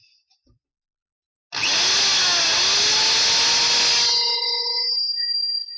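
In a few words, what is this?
electric drill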